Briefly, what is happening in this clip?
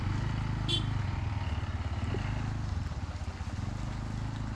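Bus engine running under way, heard from inside the cabin: a steady low drone with a few short knocks and rattles.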